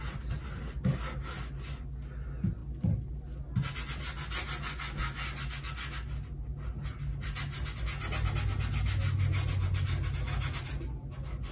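A stiff-bristled 1-inch flat brush scrubbing oil paint onto a gessoed panel in quick, rhythmic back-and-forth strokes, a dry scratchy rubbing. A few light knocks come between about a half and two and a half seconds in, before the steady stroking sets in.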